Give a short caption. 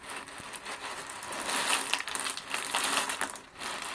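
LECA clay pebbles grinding and rattling against each other and the plastic pot as an orchid is worked loose and pulled out: a continuous scratchy clatter of small clicks.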